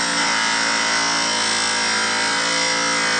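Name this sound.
tile saw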